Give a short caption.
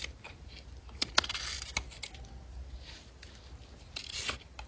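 Hook knife carving out the bowl of a wooden kuksa cup.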